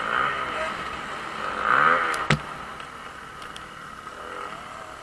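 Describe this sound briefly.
Motocross dirt bike engine revving up and down as it is ridden around the track, with quieter stretches when the throttle is off.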